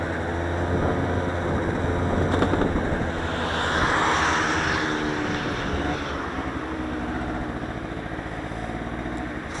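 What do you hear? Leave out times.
Scooter engine running steadily under way, its pitch drifting up and down with speed, with a low rumble of wind on the microphone.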